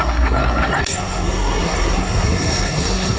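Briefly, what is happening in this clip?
Heavy earthmoving machinery running: a diesel engine rumbling steadily, with scattered metallic clanks.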